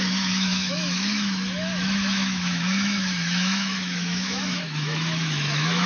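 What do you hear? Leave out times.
Nissan Patrol 4x4 engines working at high revs on a steep, rocky off-road climb. The revs surge up and down rapidly and continuously as the tyres scrabble for grip over loose dirt and rock. Spectators' voices are faintly heard.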